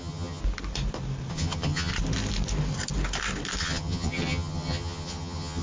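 Small plastic parts being handled and pushed together: the Heltec Wireless Capsule's GPS module slotted back into its plastic housing. Irregular light clicks and taps that die away about four and a half seconds in.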